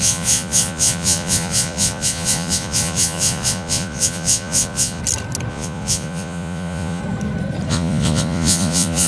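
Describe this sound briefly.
Hand ratchet with a hex bit socket clicking in quick, even strokes as it turns a brake caliper bolt.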